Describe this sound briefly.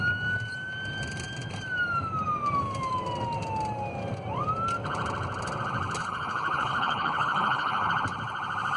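Police car siren heard from inside the cruiser on the move.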